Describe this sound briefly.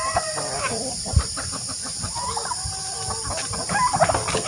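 A flock of free-range chickens, hens and roosters, clucking faintly and repeatedly as they crowd around a feed pan.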